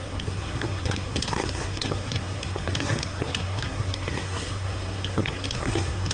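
Cat licking a churu puree treat off a plate: irregular quick wet licks and tongue clicks, several a second, over a low steady hum.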